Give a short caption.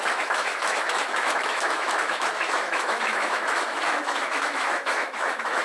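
Applause from a room of standing people, many hands clapping unevenly, with a few voices underneath.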